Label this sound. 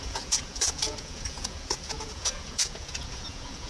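scissors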